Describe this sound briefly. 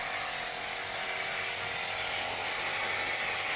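Pressure washer running, its pump pulsing steadily while the water jet hisses from the spray gun as it washes the coil and fan of an air conditioner condensing unit with plain water.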